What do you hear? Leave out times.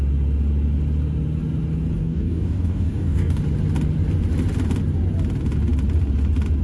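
Onboard sound of a Scania Irizar Intercentury 12.32 bus under way: the diesel engine's steady low rumble, its pitch stepping up and down several times as the bus speeds up and slows.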